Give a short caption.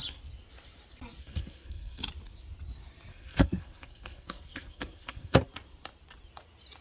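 Kitchen knife cutting through a goat's hoof onto a wooden chopping stump: scattered small knocks and scrapes.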